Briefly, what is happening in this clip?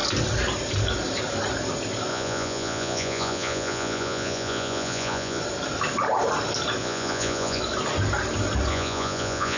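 Water running into a filled bathtub, with sloshing as sneaker-clad feet step and stir in the water.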